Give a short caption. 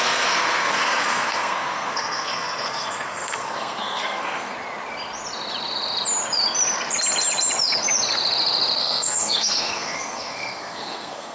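Small songbirds chirping and singing in short phrases throughout.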